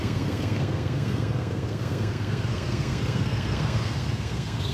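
Motorcycle engine running steadily close by, a low, even rumble.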